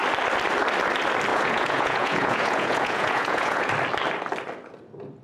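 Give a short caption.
Audience applauding.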